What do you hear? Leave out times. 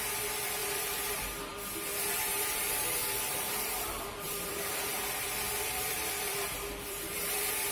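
Large-format inkjet printer printing a flexi (MMT) banner.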